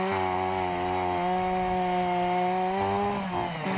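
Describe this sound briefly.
StrikeMaster gas-powered ice auger running at speed as it drills through lake ice.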